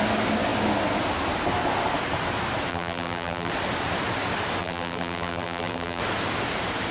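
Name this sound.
rain and wind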